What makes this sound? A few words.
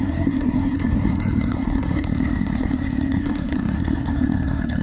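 car engine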